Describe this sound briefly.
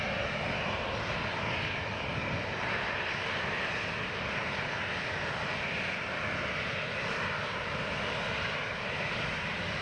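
Boeing 737 jet airliner's engines running steadily at taxi power as it rolls past close by: an even, unbroken engine noise with no rise or fall.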